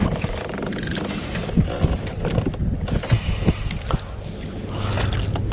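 Water lapping and sloshing against a fishing kayak's hull, with a few sharp knocks and taps in the middle.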